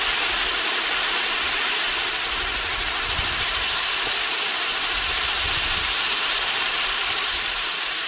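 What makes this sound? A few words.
firework wheel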